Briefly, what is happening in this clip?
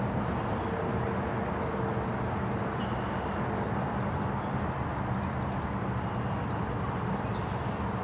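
A steady low hum under an even rushing noise, with small birds chirping and trilling faintly above it.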